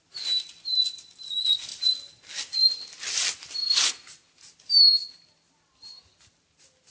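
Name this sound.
spray bottle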